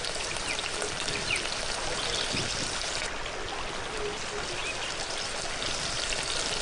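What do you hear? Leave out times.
Chopped onions sizzling and crackling in hot oil in a small metal pan, a steady hiss with many fine pops.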